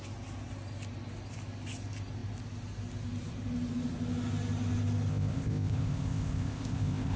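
A motor's steady low hum, like an engine running, growing louder over the second half.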